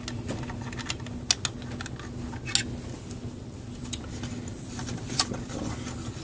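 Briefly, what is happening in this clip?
Scattered small plastic-and-metal clicks and knocks of the filter-cube slider on a Nikon Eclipse TS100 inverted microscope, pushed in and pulled out by hand.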